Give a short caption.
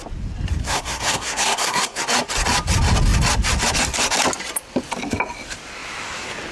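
Handsaw cutting through a round wooden pole.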